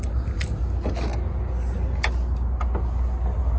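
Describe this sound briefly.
A steady low rumble.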